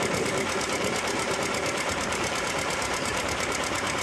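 Antique farm tractor engine running steadily with a fast, even beat.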